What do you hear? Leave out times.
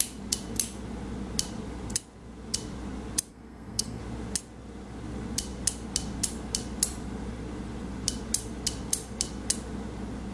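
Improvised light switch clicking as a flashlight is keyed on and off to send SOS in Morse code. The clicks come in repeated groups, runs of quick clicks for the short pulses alternating with slower, wider-spaced clicks for the long ones.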